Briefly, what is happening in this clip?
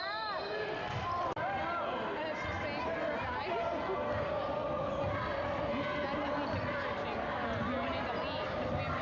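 Basketball being dribbled on a hardwood gym floor amid the crowd's constant chatter and shouts, echoing in a large gymnasium.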